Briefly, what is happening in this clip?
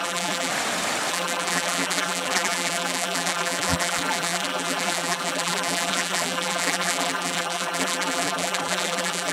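Mountain creek running over rocks: a steady, unbroken rush of water.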